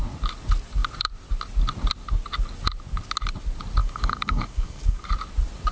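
Clear plastic blister packaging crinkling and crackling in irregular short clicks as a frog fishing lure is worked out of it by hand, over a low rumble of handling on the microphone.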